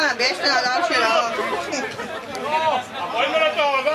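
Chatter of several voices talking and calling out over one another, from the players and onlookers at an amateur football match.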